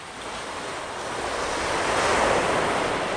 Checheng Township, Pingtung County - at the beach
at the beach, Sound of the waves
Zoom H2n MS+XY
Checheng Township, Pingtung County, Taiwan, April 2018